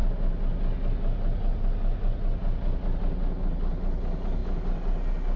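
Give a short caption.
The 1996 Freightliner FLD120 semi tractor's diesel engine idles steadily with a regular low throb, heard from inside the cab.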